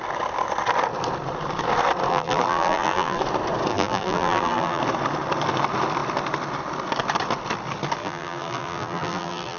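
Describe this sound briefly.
Skateboard wheels rolling over rough concrete.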